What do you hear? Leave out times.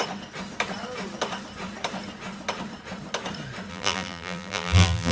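Antique 4 hp Krueger Atlas hit-and-miss engine running.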